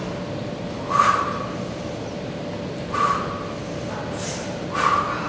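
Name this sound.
breathing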